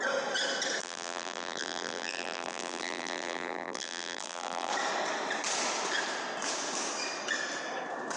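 Badminton rally: racket strings smacking a shuttlecock, a sharp crack every half second to a second, with sneakers squeaking on the court floor in between, all echoing around a large hall.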